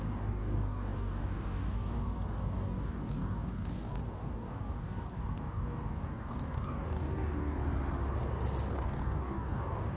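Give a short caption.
A baitcasting reel is being cranked to retrieve a lure under a steady low rumble, likely wind on the microphone.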